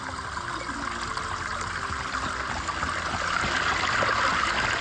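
Steady rushing hiss like running water, swelling louder about three seconds in.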